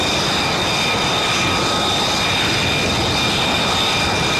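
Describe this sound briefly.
Fighter-jet engine noise from an F-35A Lightning II's turbofan.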